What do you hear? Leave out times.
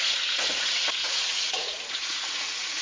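Prawns sizzling in hot oil in a metal wok while a metal spatula stirs and turns them, scraping and knocking against the wok several times; two of the knocks ring briefly.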